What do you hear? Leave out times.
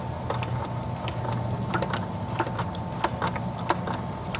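Small irregular clicks and ticks of a screwdriver turning a terminal screw and seating a stranded ground wire in a metal timer box, over a steady low hum.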